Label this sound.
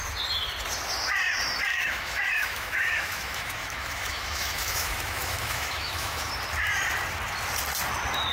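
bird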